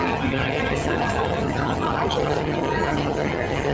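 Indistinct background chatter of several people talking at a distance, over a steady low hum.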